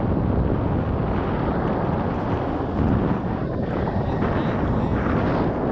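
Wind rushing over the camera microphone of a tandem paraglider in flight: a steady, loud, low noise with no pitch.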